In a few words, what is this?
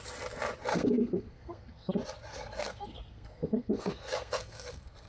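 chickens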